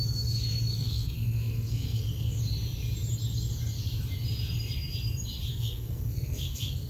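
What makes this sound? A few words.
bird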